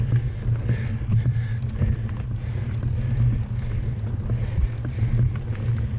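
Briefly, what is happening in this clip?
Mountain bike ridden over a dirt trail: a steady rumble of wind on the microphone and tyres rolling, with frequent small clicks and rattles from the bike.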